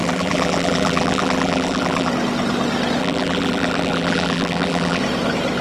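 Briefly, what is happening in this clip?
Inboard engine of a red go-fast speedboat running steadily at low speed, a constant deep hum.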